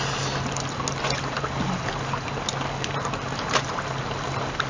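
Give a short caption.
Steady trickling of running water.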